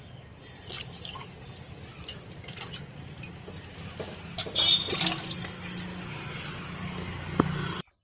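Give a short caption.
A nylon cast net being handled as fish are picked out of it by hand: the mesh rustles with scattered light clicks and taps, over a steady low hum.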